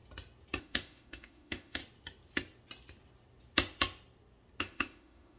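Metal spoon clinking against a glass mixing bowl while stirring a thick soup and sour cream mixture: irregular clinks a few times a second, with two louder ones about three and a half seconds in.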